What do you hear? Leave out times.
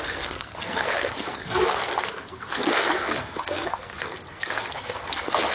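Water swishing and sloshing stride after stride as a person wades through shallow floodwater in waders.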